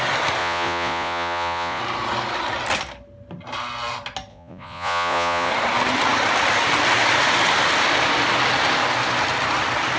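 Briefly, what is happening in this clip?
Lionel O-gauge GP9 model diesel locomotives running on three-rail track: a steady mechanical whir of electric motors, gears and wheels on the rails.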